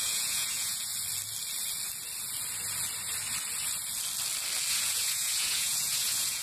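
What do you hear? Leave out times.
Water from a garden hose spraying onto the hot coals of a burnt-out tree stump, hissing steadily as it flashes to steam.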